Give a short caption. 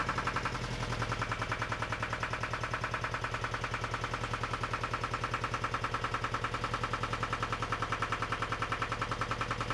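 Volvo Penta MD11C two-cylinder marine diesel running, with a fast, even beat of firing strokes.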